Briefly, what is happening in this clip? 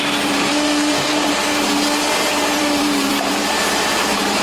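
Cat 309 CR mini excavator's C3.3B diesel and hydraulics running under load as it works its boom and bucket: a steady whine over the engine noise.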